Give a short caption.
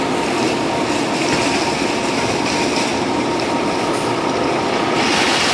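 Steady background hum of the outdoor surroundings at a storefront, with a faint constant tone.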